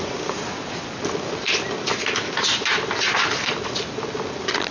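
Sheet of origami paper being handled and unfolded on a tabletop: scattered crisp rustles and crackles of paper, the sharpest about a second in.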